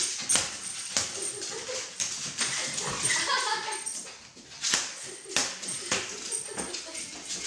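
A Corgi barking and whining at a large exercise ball, with a falling whine a little after two and a half seconds in. Several sharp knocks are scattered through the sound.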